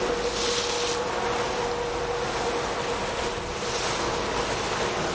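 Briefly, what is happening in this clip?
A tour boat's engine running steadily with a constant hum, under wind rushing on the microphone and the wash of choppy water.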